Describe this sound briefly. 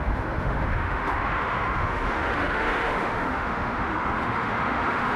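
City street ambience: road traffic passing, its noise swelling and fading.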